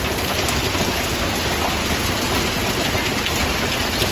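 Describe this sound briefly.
Heavy rain falling steadily: an even, dense hiss with many small, sharper drop ticks scattered through it.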